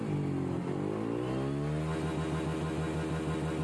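Honda Vario 150 scooter's single-cylinder engine revved at full throttle on the centre stand through a gutted (bobok) muffler with a new neck pipe and a homemade filter meant to keep the note deep and mellow. The revs dip briefly, climb over about a second, then hold steady at the top of the range.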